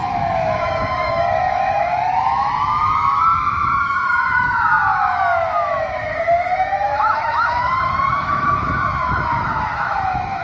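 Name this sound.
fire engine siren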